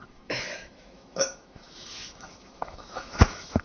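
A few short breathy sounds close to the microphone, then sharp knocks from a handheld phone being moved and gripped, the loudest knock about three and a half seconds in.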